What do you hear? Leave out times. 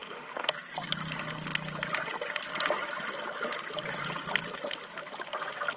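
Muffled underwater water noise picked up by a camera held below the surface.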